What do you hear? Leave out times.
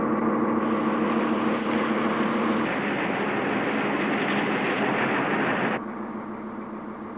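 A ship pushing through fjord ice: a steady low engine hum, with rushing noise of broken ice and water along the hull. It comes in several spliced sections that change level and character abruptly.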